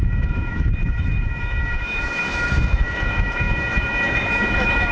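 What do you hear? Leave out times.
Railroad crossing bells ringing steadily while freight tank cars roll past on two tracks, the wheels rumbling and clattering over the crossing.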